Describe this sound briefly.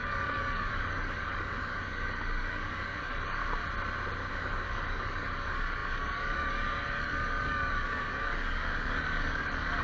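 KTM 790 Adventure R's parallel-twin engine running on the move, its note rising and falling gently, with steady wind rumble on the camera microphone.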